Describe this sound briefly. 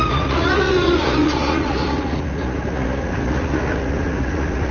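Excavator's diesel engine running steadily under load while its hydraulics work the boom and bucket, with the bucket scraping and knocking in the soil a few times.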